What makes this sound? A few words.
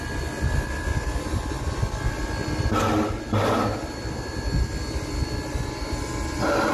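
steam locomotive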